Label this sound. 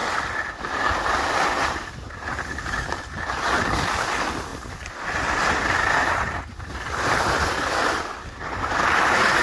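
skis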